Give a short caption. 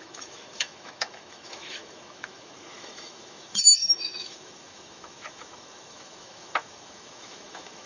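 Scattered light metal clicks and taps from brake caliper parts and tools being handled on a motorcycle's front brake. A few sharp, ringing metallic chinks stand out.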